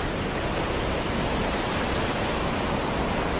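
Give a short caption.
Distant ocean waves breaking on a beach.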